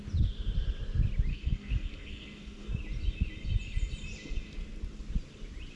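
Spinning reel being cranked to reel in a small rock bass, with irregular low thumps of handling on the microphone and birds chirping in the middle of the stretch.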